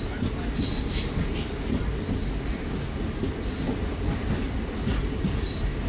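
DEMU train running along a station platform, heard from its open doorway. A steady low rumble is broken by wheel knocks over the rail joints and short high-pitched screeches from the wheels every second or two.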